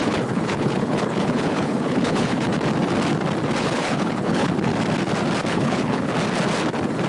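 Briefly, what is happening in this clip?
Black Hawk helicopter hovering close overhead: the rotor blades thud rapidly while the rotor downwash buffets the microphone.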